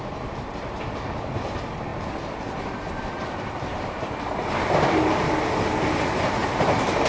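Express train running at speed, heard from an open door, its wheels clattering over the rails. About five seconds in, the noise swells as another train passes close by on the adjacent track.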